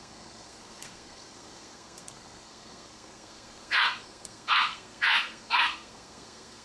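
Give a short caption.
A dog barking five short, sharp barks.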